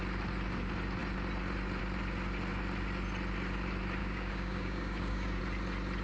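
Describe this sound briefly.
Diesel engine of a C3 concrete mixer pump running at a steady speed, with a constant hum and mechanical noise from the machine.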